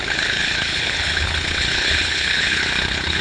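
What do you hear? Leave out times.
Go-kart engine running hard on track, heard from on board with rushing air noise over the camera.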